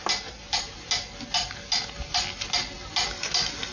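A run of light, sharp ticking clicks, about three to four a second and not quite even, some coming in close pairs.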